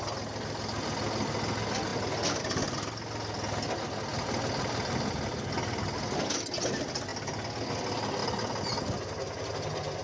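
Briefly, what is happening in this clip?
Eicher 485 tractor's three-cylinder diesel engine running steadily at working revs while pulling a disc harrow.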